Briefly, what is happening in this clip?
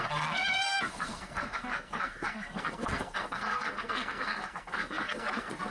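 A flock of domestic geese and ducks calling together.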